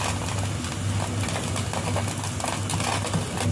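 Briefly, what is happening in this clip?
Silicone spatula stirring boiling broth in a pan: a run of irregular small clicks and taps over a steady low hum.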